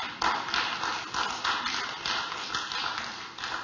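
Footsteps walking at an even pace, about two steps a second.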